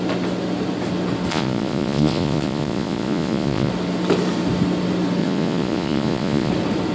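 Small 12-volt water pump of a portable shower running with a steady hum as it primes, cutting out a little before the end, with a few light clicks.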